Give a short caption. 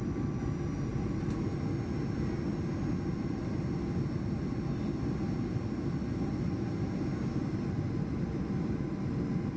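Steady cabin noise inside a Boeing 737-800 with its CFM56 turbofan engines running: a constant low rumble of engine and airflow, with a faint high whine above it.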